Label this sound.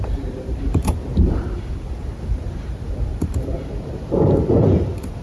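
computer click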